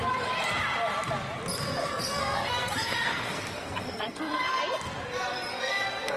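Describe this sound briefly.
Basketball game in a gymnasium: a basketball bouncing on the hardwood court amid continual shouts and chatter from players and spectators, echoing in the large hall.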